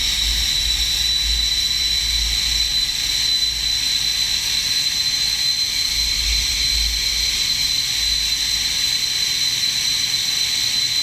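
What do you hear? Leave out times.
SEPECAT Jaguar's Rolls-Royce Turbomeca Adour turbofan engines running on a ground run.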